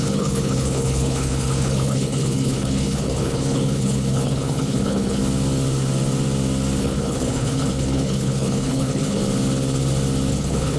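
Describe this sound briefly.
Ford Trimotor's radial engines and propellers droning steadily in cruise flight, heard from inside the cabin.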